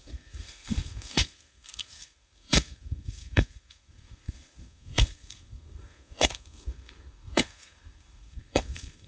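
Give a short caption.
Firewood being chopped with an axe.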